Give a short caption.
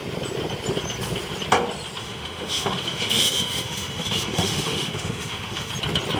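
Diesel dump truck engine running.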